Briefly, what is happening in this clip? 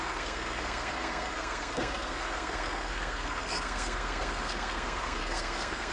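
River water flowing with a steady rush, with a few faint clicks now and then.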